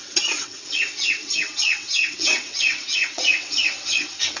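A bird calling a steady series of short, high, downward-sliding notes, about three a second.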